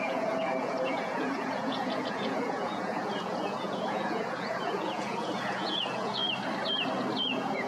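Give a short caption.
Small songbird chirping.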